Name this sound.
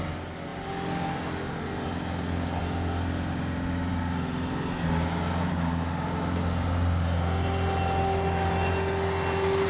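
skid steer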